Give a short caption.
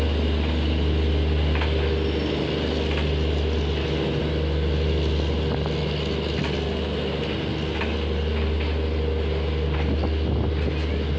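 Diesel locomotive engine running steadily close by, a loud deep drone with a low hum that dips briefly a few times, as it hauls a train of passenger coaches slowly through the yard; a few faint clicks from the wheels and couplings.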